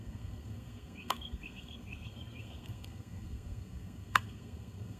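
Low steady background rumble with a bird chirping a quick run of short rising notes a little over a second in, and two sharp clicks about three seconds apart, the second louder.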